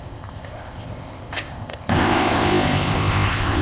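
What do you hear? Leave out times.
Scattered small clicks and knocks as gear is handled by hand.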